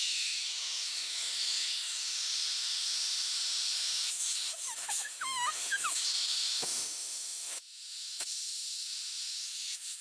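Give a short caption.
Compressed air hissing loudly out of a homemade spool valve, a ground 12 mm steel rod sliding in a drilled cast iron body, as the rod is pushed back and forth. The air never shuts off because the rod fits the bore too loosely and the valve leaks.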